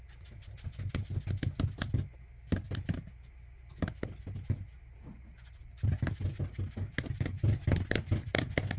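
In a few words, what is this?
dough patting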